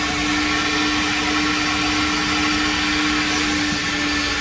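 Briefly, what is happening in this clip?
A motor-driven machine running steadily, with a constant low whine over a hiss.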